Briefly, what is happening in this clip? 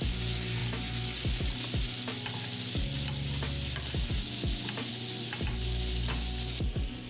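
Salmon fillets frying in butter in a skillet, sizzling steadily, while a metal spoon scrapes and clinks against the pan as the butter is spooned over them.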